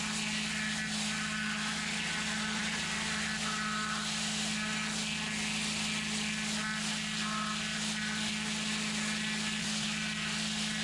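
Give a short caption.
Pressure washer lance blasting block paving: a steady hiss of the water jet over the machine's steady low hum.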